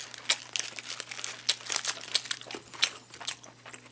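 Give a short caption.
Paper wrapper crinkling around a McDonald's Snack Wrap as it is bitten into and chewed, with a run of sharp crackles and crunches.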